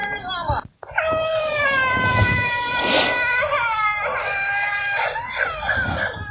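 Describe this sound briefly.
A high-pitched, baby-like crying wail.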